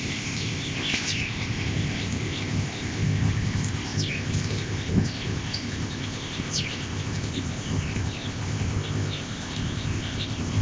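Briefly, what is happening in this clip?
Small birds chirping on and off over a steady low rumble of outdoor background noise.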